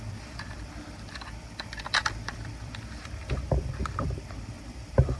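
Handling noise from a plastic power strip and its cord being gripped and moved on carpet. Light clicks and knocks come scattered through it, several close together a little past the middle, and a louder knock near the end.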